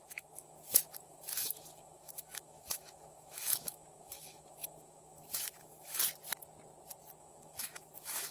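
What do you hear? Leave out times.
Sticky slime being squeezed and pressed by hand, giving sharp clicks and crackles.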